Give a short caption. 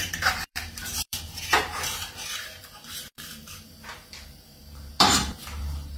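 Metal tongs and a ladle clinking and scraping against a frying pan and a plate as pasta is lifted and twisted out for serving, in scattered clanks and short scrapes.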